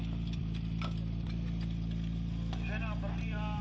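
Portable fire pump's engine running at a steady speed, a loud, even hum. A few sharp knocks come in the first second and a half, and voices call out about three seconds in.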